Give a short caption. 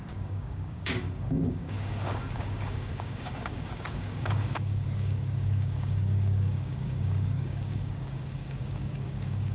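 Food sizzling quietly on a hot flat-top griddle, over a steady low hum, with a few sharp clicks.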